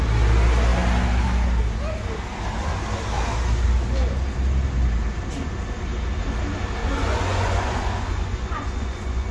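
Low, steady rumble of a city bus engine idling at a stop with its doors open, swelling a little near the start and again about three and a half seconds in, with people's voices over it.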